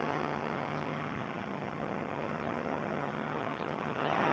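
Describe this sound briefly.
Ocean surf washing onto the beach.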